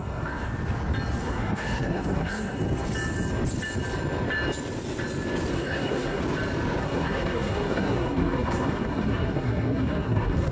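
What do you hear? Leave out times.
Freight locomotive's multi-tone air horn: two short blasts.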